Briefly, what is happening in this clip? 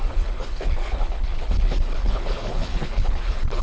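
Passenger train running at speed, heard from an open coach window: a steady rumble of wheels on the rails with scattered sharp clicks from the track.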